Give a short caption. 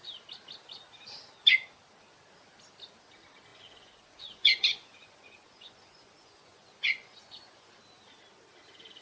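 Oriental magpie-robin singing.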